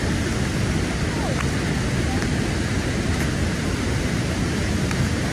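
Steady outdoor rushing noise, heaviest in the low end, with a single short click about a second in.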